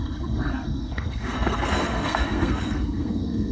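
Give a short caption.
Steady wind rumble on the microphone.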